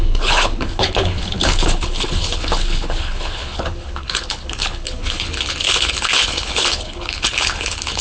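Gold foil trading-card pack being torn open and crumpled by hand: a run of crinkling and crackling, with louder bursts about six seconds in and again near the end.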